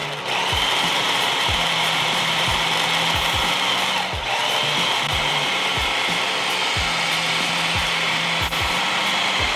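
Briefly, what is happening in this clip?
Food processor motor whirring as its blade chops a load of fresh herbs, chilies, garlic and ginger.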